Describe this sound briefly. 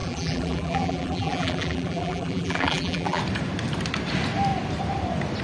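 A dog eating rice and fish from a plastic plate: chewing and mouthing the food.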